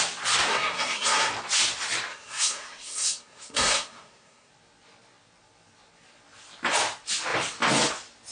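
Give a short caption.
A run of brisk scrubbing strokes of a paintbrush on canvas.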